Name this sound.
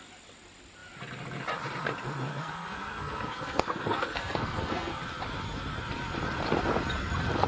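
electric bicycle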